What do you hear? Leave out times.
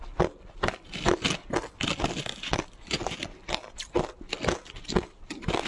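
Coloured ice blocks being bitten and chewed.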